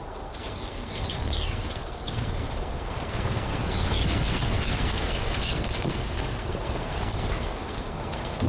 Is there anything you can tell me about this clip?
Slightly abstract ambience of birds flying, wings flapping.